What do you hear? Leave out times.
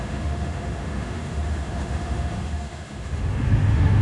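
Car driving on a snow-covered road, heard from inside the cabin: a steady low rumble of tyres and engine.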